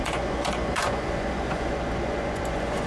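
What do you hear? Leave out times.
Keystrokes on an EagleTec KG010 mechanical keyboard.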